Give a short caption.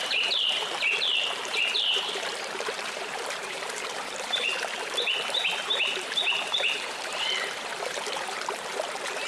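Nature ambience of a steadily running stream.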